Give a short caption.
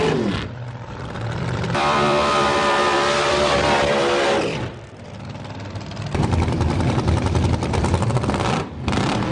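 Drag racing cars' engines revving loud through burnouts and launches down the strip, rising and falling in pitch. The sound changes abruptly several times as short clips cut one to the next.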